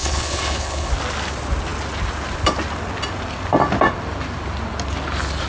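A light sizzling hiss from the meat and grill at first, then a few sharp knocks and clacks of a knife and carving fork on a wooden cutting board, the loudest about four seconds in.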